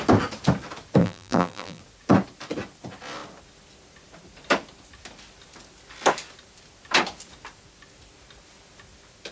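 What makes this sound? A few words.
footsteps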